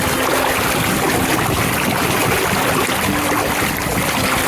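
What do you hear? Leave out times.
Water rushing and churning in a small sailboat's wake past its rudder, with wind buffeting the microphone.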